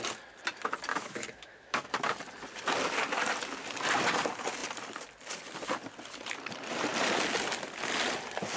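Hands rummaging through discarded goods in a dumpster: plastic bags, wrap and boxed packaging rustling and crinkling in irregular surges, with a few sharp knocks as items are shifted.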